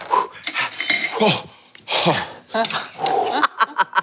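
Short vocal exclamations and laughter, with light clinking of cutlery and glassware; near the end comes a quick run of short, evenly spaced pulses.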